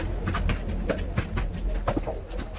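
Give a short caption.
Kitchen knife cutting cleaned sheep tripe on a plastic cutting board: a run of faint, irregular taps and scrapes as the blade meets the board.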